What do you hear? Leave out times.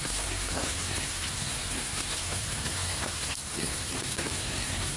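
Steady rain falling, with many individual drops heard as small clicks over an even hiss and a low steady rumble.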